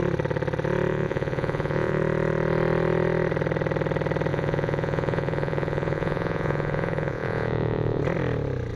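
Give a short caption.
Small motorcycle engine on a home-built bicycle-frame bike (a "sleep engine") running loud while riding.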